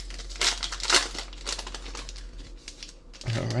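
Foil wrapper of a Playoff football trading-card pack being torn open and crinkled by hand, with a few sharp crinkles in the first second or so, then lighter rustling.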